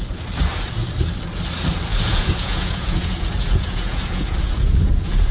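Inside a car driving through heavy hurricane rain: rain beating on the car and tyres running through standing water on a flooded road, over a steady low rumble of the moving car.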